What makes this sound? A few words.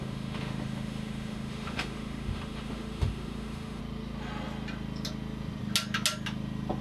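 generator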